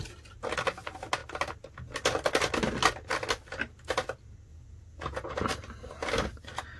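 Plastic blending marker pens clicking and clattering against each other in quick runs of taps as they are rummaged through and picked up, with a short pause in the middle.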